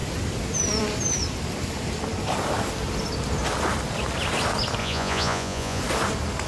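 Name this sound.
insects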